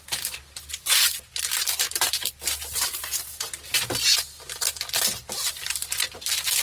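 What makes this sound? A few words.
plastic bag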